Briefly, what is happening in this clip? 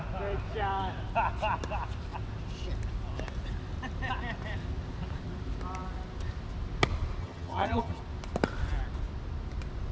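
Pickleball paddles hitting a plastic pickleball in rallies.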